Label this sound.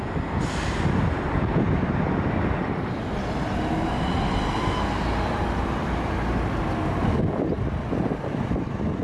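road traffic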